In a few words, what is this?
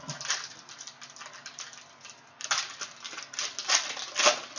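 card pack wrapper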